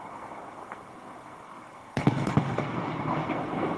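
Aerial fireworks bursting overhead: about two seconds in, a quick cluster of four sharp bangs, followed by a lingering rumble.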